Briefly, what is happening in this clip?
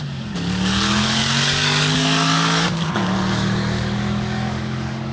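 Chevrolet Corvette C7 Z06's supercharged 6.2-litre V8 accelerating hard down a drag strip, its pitch climbing through the gears.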